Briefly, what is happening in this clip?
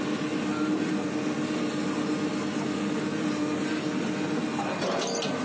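Komatsu PC300-8 excavator's six-cylinder diesel engine running steadily as the machine works.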